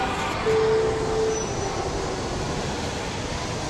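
Steady background noise of a busy indoor shopping mall, with a short held tone about a second in.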